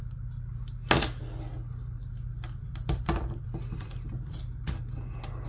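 Hands handling small parts on a workbench: a few sharp clicks and knocks, the loudest about a second in, with light rustling, over a steady low hum.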